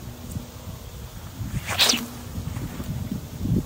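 A 41-inch sling swung and let fly about two seconds in: one short, sharp whoosh as the cord whips round and the concrete gland leaves the pouch. Soft low thumps sound before and after it.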